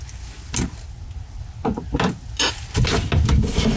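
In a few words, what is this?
spray bottle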